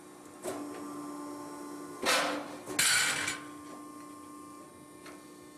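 Scotchman hydraulic iron worker running with a steady hum. Its ram cuts steel flat stock with two loud metallic crunches, the first about two seconds in and the second a second later.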